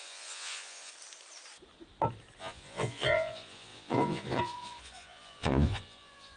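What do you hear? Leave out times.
A large knife chopping through a rack of lamb on a wooden board.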